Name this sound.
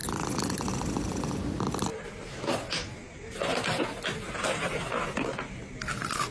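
cat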